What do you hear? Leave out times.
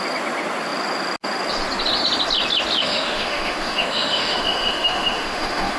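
Outdoor ambience.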